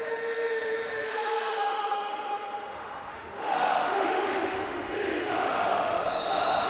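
Football supporters in a stadium singing and chanting: a held sung line first, then louder massed chanting from about three and a half seconds in. A brief referee's whistle sounds near the end.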